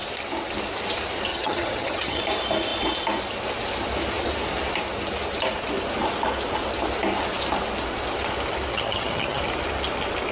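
Chopped small onions, garlic and curry leaves sizzling in hot oil in a nonstick kadai: a steady frying hiss with scattered small crackles and pops as a wooden spatula stirs them. This is the tempering stage, the onions sautéing on a medium flame until they brown.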